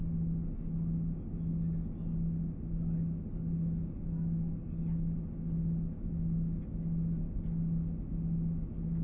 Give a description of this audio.
Noise inside the train, Train voice message broadcasting, Dialogue between tourists, Mobile voice, Binaural recordings, Zoom H4n+ Soundman OKM II